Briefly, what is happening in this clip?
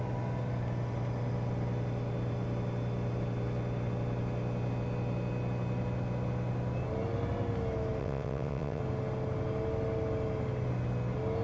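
Iveco Crossway 14.5 LE bus with a Voith automatic gearbox under way, heard from inside the passenger cabin: a steady low engine drone and road noise, with a whine that steps up and down in pitch several times as the bus changes speed.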